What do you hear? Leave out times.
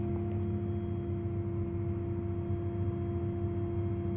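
Tractor and Dion pull-type forage harvester running with a steady drone and a high, even hum while the hydraulics lift the high-dump wagon to unload.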